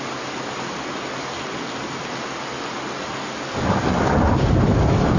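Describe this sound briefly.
Steady rain falling.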